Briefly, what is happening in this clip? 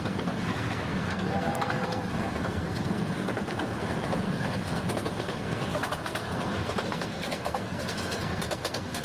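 15-inch gauge miniature train of the Romney, Hythe and Dymchurch Railway running steadily, a constant rumble with the wheels clicking over rail joints.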